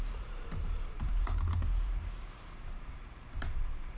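Computer keyboard: a handful of separate keystrokes, irregularly spaced, over a low hum.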